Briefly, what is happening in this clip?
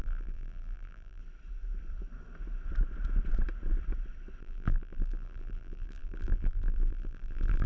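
Mountain bike riding fast down dirt singletrack, heard on the action camera's microphone. Heavy wind rumble on the mic and tyres running over dirt are joined by frequent sharp clicks and knocks from the chain and frame over bumps.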